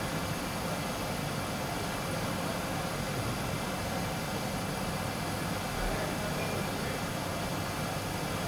two large pots filled with broth and game on gas burners. the chef talking with friends while stirring the dish.
29 September 2012, ~16:00